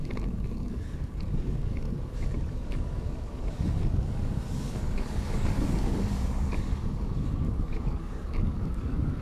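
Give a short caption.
Wind buffeting the microphone of a camera on a moving bicycle, a steady low rumble with road noise and scattered small clicks and rattles.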